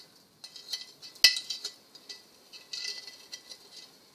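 Spoon clinking against a container while scooping sugar: several light ringing clinks, the loudest about one and a half seconds in, and a short scrape around three seconds in.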